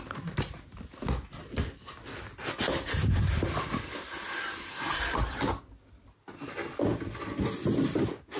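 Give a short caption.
Packaging of a graphics card being handled and opened by hand. A few faint clicks come first.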